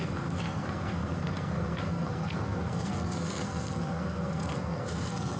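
Someone chewing freshly popped microwave popcorn, with light crunches, then a hand rummaging through the popcorn in a bowl toward the end. A steady low hum runs underneath.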